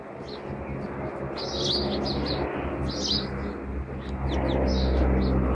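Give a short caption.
A flock of house sparrows chirping, short repeated chirps throughout.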